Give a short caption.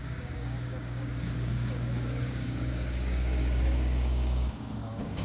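Tractor engine running hard and growing louder.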